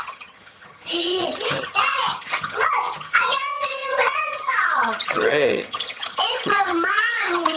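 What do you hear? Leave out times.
Bath water splashing and dripping as a baby is washed by hand in an infant bath seat.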